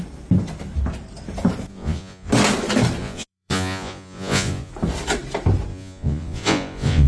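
Footsteps thudding down a narrow staircase, a step roughly every half second, with a louder scuff about two and a half seconds in. The sound cuts out for a moment just before the middle.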